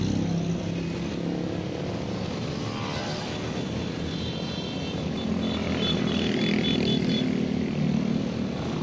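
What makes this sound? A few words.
siren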